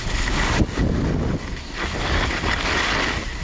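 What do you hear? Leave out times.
Wind buffeting a helmet or body camera's microphone while snowblades hiss and scrape over packed snow during a fast run downhill.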